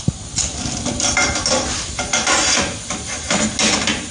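Irregular metallic clicks, knocks and rattles as the plasma torch holder bracket on a CNC gantry is moved and adjusted by hand, with several sharper clicks in the second half.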